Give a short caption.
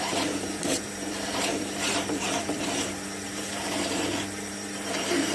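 A small metal lathe spins up and runs with a steady hum.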